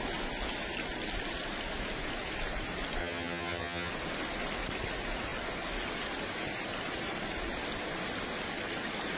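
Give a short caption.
Shallow river flowing over rocks: a steady rush of water.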